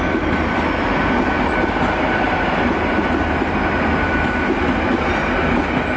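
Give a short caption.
Great Western Railway Hitachi Intercity Express Train running past close by. It makes a steady rumble, its wheels click over rail joints, and a thin high whine runs over the top.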